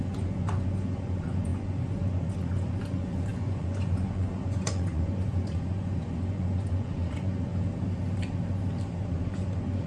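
Air conditioner running with a steady low hum, with scattered short wet clicks and smacks of eating over it.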